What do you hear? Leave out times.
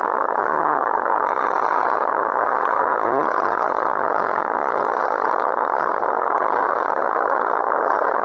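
Steady rushing of flowing river water at an even level.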